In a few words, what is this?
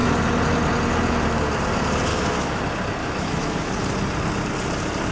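telehandler engine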